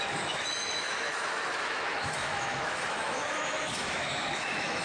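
Volleyball rally on an indoor court: athletic shoes squeak briefly on the floor several times, and a few sharp slaps of hands on the ball sound, over steady background noise.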